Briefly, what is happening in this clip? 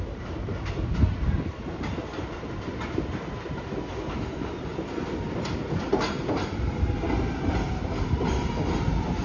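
A New York City subway train running on the rails, its wheels clacking over the rail joints under a steady rumble, with a few sharp clicks.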